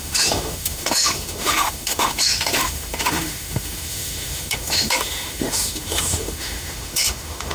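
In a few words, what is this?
knocking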